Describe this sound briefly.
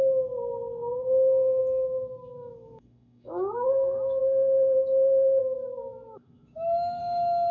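Recorded wolf howls played through a speaker.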